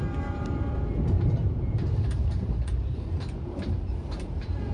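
Argo Wilis passenger train running on the line, heard from on board: a steady low rumble with frequent sharp clicks and rattles. A faint high tone sounds briefly near the start.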